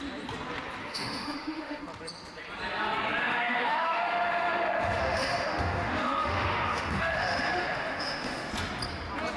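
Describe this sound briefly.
Basketball game in a large, echoing gym.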